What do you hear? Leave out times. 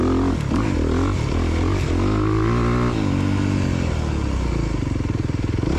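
Off-road motorcycle engine revving hard, its pitch climbing and dropping again and again as the throttle is worked.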